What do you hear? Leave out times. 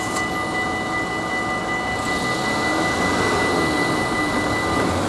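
Level-crossing warning bells ringing steadily.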